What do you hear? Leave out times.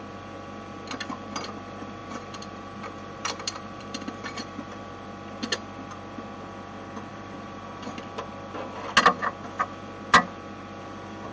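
Wacker Neuson 28Z3 mini excavator's diesel engine running steadily, with a few scattered clicks and knocks.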